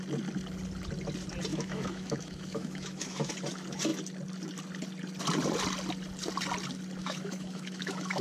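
Water trickling and sloshing in a bass boat's livewell as bass are lifted out by hand, over a steady low hum. A louder splash comes a little before five and a half seconds in.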